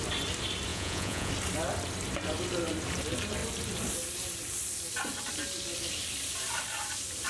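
Sliced onions and green chillies sizzling in hot oil in a large metal biryani pot, stirred with a long-handled flat spatula that scrapes and knocks against the pot's bottom.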